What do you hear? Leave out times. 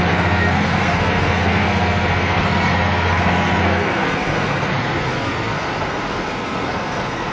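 Onboard running sound of a KiHa 75 diesel railcar under power.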